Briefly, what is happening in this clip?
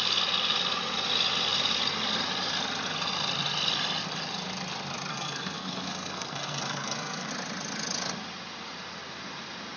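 Diesel engine of a wheel tractor-scraper running close by as it works the dirt.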